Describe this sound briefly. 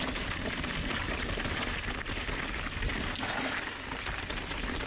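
Nukeproof Dissent 290RS downhill mountain bike descending a dirt and gravel trail: tyres crunching over loose dirt and stones, with the bike rattling and clattering over the bumps.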